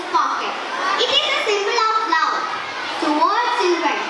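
A girl speaking into a handheld microphone, her high voice rising and falling, with some long drawn-out syllables.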